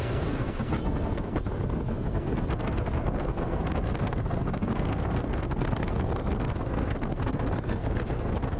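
Wind buffeting the microphone: a loud, steady rumbling rush with no break.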